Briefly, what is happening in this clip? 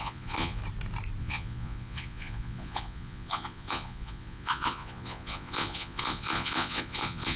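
A small plastic receiver enclosure being handled: many irregular sharp clicks and taps of plastic being turned over and knocked.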